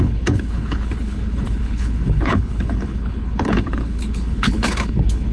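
Work truck's engine running with a steady low drone, with a scatter of sharp metallic clinks and knocks over it.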